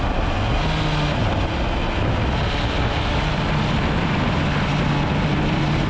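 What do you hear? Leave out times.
BMW S1000RR inline-four engine heard onboard at speed with wind noise over it: the engine note holds a steady low pitch.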